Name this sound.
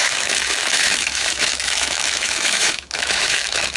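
wrapper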